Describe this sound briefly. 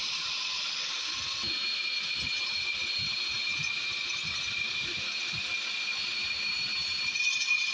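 Electric diamond core drill with a water feed boring through a concrete slab: a steady high-pitched whine from the motor and the spinning core bit grinding in the cut.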